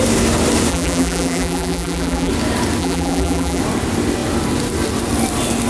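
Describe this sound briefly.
Slices of marinated beef sizzling on a yakiniku tabletop grill: a steady hiss over a low hum, with faint restaurant chatter.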